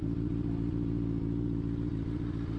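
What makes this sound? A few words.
motorcycle engine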